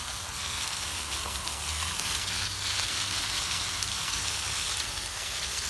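Water from a garden hose spray nozzle showering onto vegetable plants and soil: a steady hiss of spray falling on leaves and dirt.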